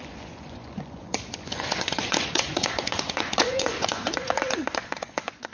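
A few people clapping, starting suddenly about a second in as uneven, closely spaced claps that carry on to the end. Two short pitched calls rise and fall over the clapping near the end.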